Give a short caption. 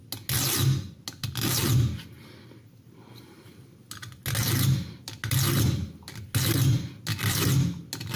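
A 3.5 mm round file rasping back and forth across the heel of a Sandvik 12C27 steel pocket-knife blade, cutting a sharpening choil.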